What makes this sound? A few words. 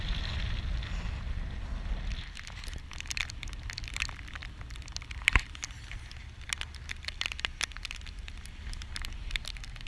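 wind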